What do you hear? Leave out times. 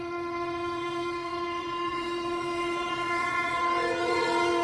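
Locomotive horn of the Tejas Rajdhani Express, one long chord held as the train approaches at speed and growing louder.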